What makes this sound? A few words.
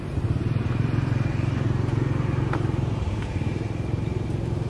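vehicle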